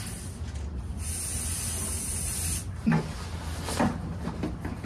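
Aerosol can of starting fluid spraying in two bursts, a short one and then a steady hiss of about a second and a half, to get a snowblower engine that won't start to fire. Two light knocks follow.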